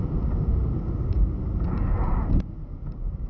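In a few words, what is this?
car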